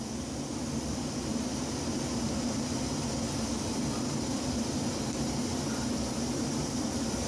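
Small vertical model steam engine running steadily on compressed air, belt-driving a model dynamo: an even mechanical running noise with a fast flutter and a hiss of air.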